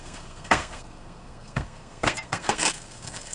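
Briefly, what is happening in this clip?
Foil-wrapped trading-card packs crinkling and rustling as they are handled, in scattered short bursts with a few light clicks.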